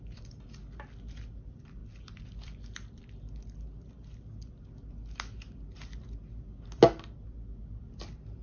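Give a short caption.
Clear slime mixed with lipstick being kneaded, squeezed and poked by hands: sticky squelches with frequent small clicks and pops.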